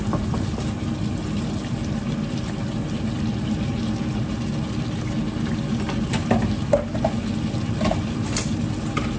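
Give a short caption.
Wooden spatula stirring tofu puffs and black fungus in sauce in a nonstick pan over a steady sizzle.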